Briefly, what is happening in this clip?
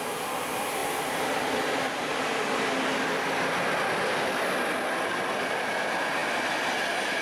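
Passenger train of coaches passing at speed close by.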